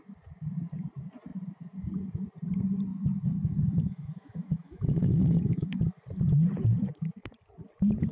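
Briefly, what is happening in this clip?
Muffled underwater noise picked up by a camera held below the surface: low rumbling and gurgling water in uneven surges.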